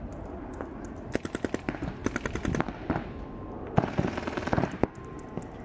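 Paintball markers firing rapid strings of shots, about a dozen a second, in three bursts, the last the loudest.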